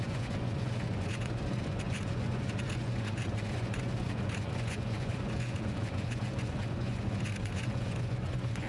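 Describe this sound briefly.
Boeing 737-800's CFM56 turbofan engines heard from inside the cabin, spooling up for takeoff.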